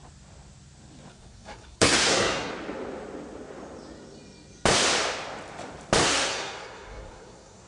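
Three handgun shots, about two seconds in, then a little under three seconds later, then again just over a second after that. Each is a sharp crack followed by a long echo that dies away over a second or two.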